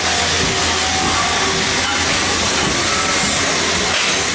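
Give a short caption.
Toggle latch clamp on a stainless-steel muffle furnace door being unlatched and the door swung open, with a few light metallic clicks. A steady hiss and low hum lie underneath throughout.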